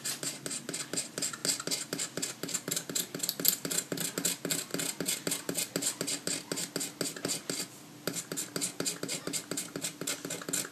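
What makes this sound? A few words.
hobby knife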